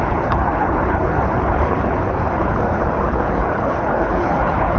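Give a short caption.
Jet airliner engines running with a steady rush.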